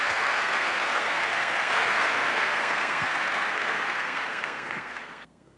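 Large audience applauding, a steady dense clapping that tapers off near the end.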